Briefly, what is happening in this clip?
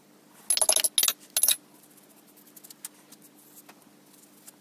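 Paintbrush clinking against a glass water jar as it is rinsed.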